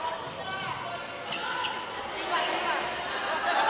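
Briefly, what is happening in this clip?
Volleyball bounced on a hard court floor a few times in a large hall with crowd noise.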